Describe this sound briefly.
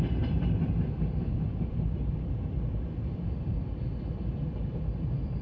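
Long freight train of open coal wagons rolling past at a level crossing.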